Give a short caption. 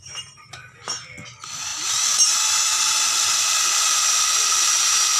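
Kova 20-volt cordless drill boring through thick steel plate.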